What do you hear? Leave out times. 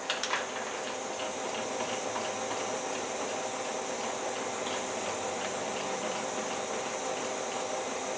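Glassworking lathe running steadily at sealing speed, with a constant hum, under the steady hiss of gas torch flames heating a glass tube's stem up to sealing temperature.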